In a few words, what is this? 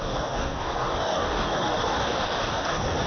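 sea waves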